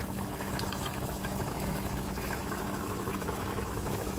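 Pots of string beans and tomatoes simmering on a stovetop: a faint, steady bubbling hiss over a low steady hum.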